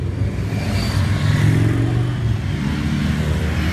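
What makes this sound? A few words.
motorcycles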